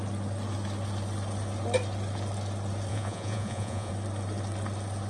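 Chicken and tomatoes sizzling in a steel pan, a steady frying hiss over a constant low hum. A sharp tap about one and a half seconds in, and a smaller one near the end.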